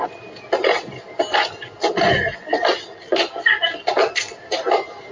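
A run of sharp, uneven clicks and knocks, roughly three a second, with a few short high notes in between, heard in the soundtrack of a film played back.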